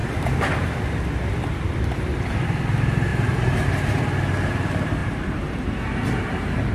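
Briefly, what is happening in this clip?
Steady road traffic noise: motor vehicle engines running.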